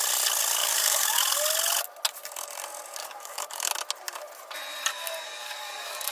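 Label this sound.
hand saw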